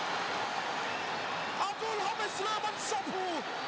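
Football stadium crowd noise in a TV broadcast just after a goal, a steady roar. From about halfway through, excited voices shout over it in short rising and falling cries.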